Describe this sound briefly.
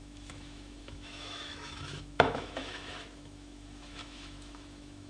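Handling on a wooden cutting board and stone countertop.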